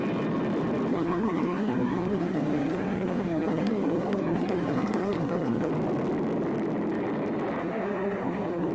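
Jet engine of a delta-wing jet aircraft running at takeoff power through its takeoff run and lift-off: a loud, steady rushing noise.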